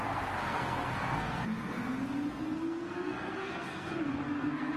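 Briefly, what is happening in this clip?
Performance cars accelerating past one after another, engines revving up through the gears, the pitch rising and falling with each pass. The first is an Audi RS3's turbocharged five-cylinder pulling away.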